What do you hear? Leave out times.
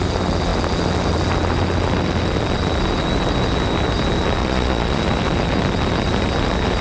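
3DR Solo quadcopter's electric motors and propellers, heard close through the camera it carries: a steady buzzing drone with a high whine.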